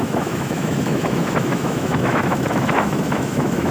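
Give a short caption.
Wind buffeting the microphone of a camera on a moving motorcycle in the rain: a loud, steady, low rush, broken by frequent short crackles.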